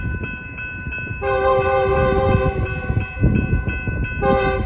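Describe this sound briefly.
Diesel freight locomotive's multi-note air horn sounding a series of blasts for a road crossing as the train approaches.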